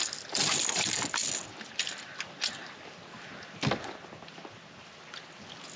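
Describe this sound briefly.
Handling noises in a kayak while a hooked freshwater drum and a crankbait are dealt with.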